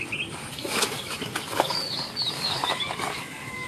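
Small birds chirping in quick runs of short falling notes near the start and again around two seconds in, then a drawn-out whistle near three seconds. A few sharp rustling knocks are mixed in.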